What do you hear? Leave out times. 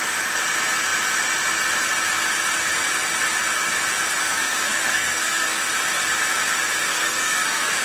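Mori Seiki MS-850G lathe running steadily while its tool turns a cast iron chuck back plate: an even hiss of the cut over a steady low tone that sets in just as it begins.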